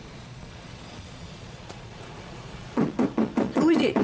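Knocking on a room door: a quick run of about six knocks, starting about three seconds in.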